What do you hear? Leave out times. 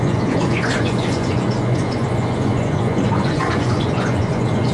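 Water splashing and dripping in a bathtub in a small tiled bathroom.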